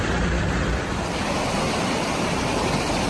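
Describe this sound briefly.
Rushing, splashing river water mixed with a pickup truck's engine running as a Toyota Hilux fords a shallow, rocky stream, its wheels churning through the current.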